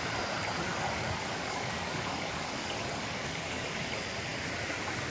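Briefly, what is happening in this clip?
Shallow rocky creek flowing over stones.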